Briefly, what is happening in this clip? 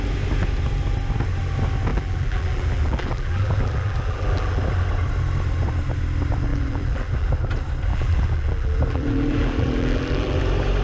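Motorcycle engine running on the move, its revs rising and falling, under heavy wind noise on the camera microphone.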